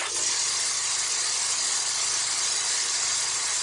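Film projector starting and running steadily: a low hum under an even hiss.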